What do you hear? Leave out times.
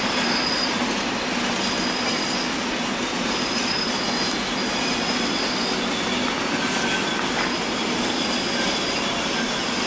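Passenger train rolling on station tracks.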